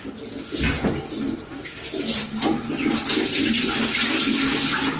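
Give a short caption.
Tap water running into a bathroom sink while something is washed by hand under it.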